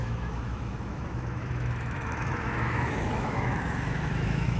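Road traffic: vehicle engines running and tyres on the road, a steady low hum. A broad hiss swells gently about halfway through as a vehicle passes.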